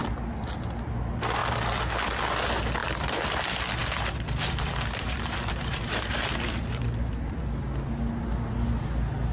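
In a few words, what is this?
paper bag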